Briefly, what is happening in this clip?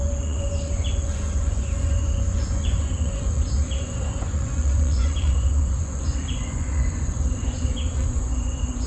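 Insects calling.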